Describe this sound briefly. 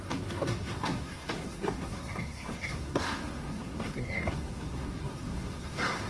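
Steam locomotive and its train running along the track, heard from on board.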